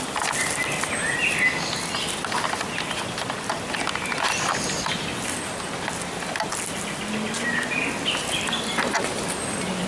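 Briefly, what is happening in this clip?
Outdoor ambience of birds chirping in the trees, with scattered sharp clicks and crunches from someone walking.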